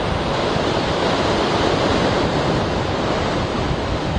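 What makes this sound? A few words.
ocean waves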